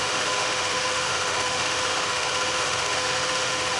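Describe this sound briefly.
Cine film projector running steadily: an even mechanical whirr with a constant hum and hiss that never changes.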